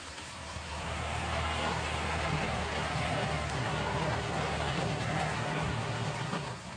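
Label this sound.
tractor engine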